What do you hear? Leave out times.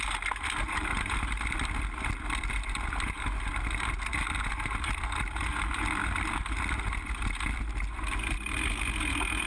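Mountain bike ridden along a dirt singletrack trail: a steady rumble of wind and motion on the camera's microphone, with tyre noise on the dirt and frequent small clicks and rattles from the bike jolting over bumps.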